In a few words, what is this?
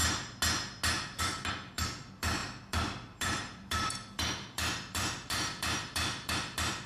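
hammer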